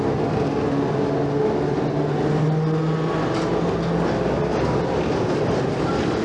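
Hong Kong double-decker electric tram running along its track: a steady loud running noise with a low hum underneath.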